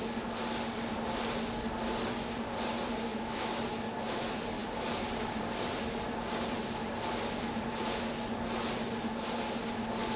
Leros, Griechenland - Wind Energie
Nahaufnahme
Mai 2003
Leros, Greece, 2 May 2003, 16:55